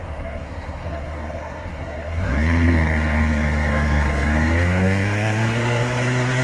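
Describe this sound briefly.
Motorcycle engine idling quietly.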